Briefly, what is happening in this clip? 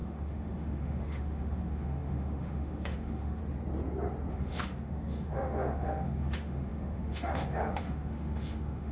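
Scattered light clicks and taps of a plastic light housing and small screws being handled, over a steady low hum.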